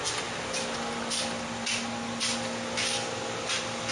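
Boxer dog panting: short hissy breaths about two a second, over a steady low hum.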